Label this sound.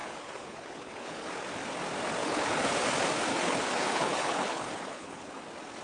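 waves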